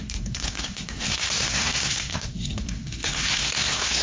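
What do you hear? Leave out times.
Strips of small clear plastic zip bags holding diamond painting resin drills crinkling as they are handled, on and off.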